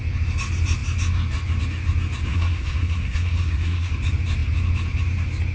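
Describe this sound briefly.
Tabby cat panting faintly in quick dog-like breaths, over a steady low hum.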